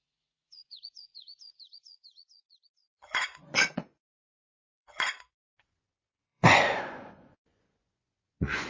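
A small bird chirps a quick run of about eight notes. Then tableware clinks three times, two knocks close together and one a second later. Two long breathy sighs follow, about two seconds apart.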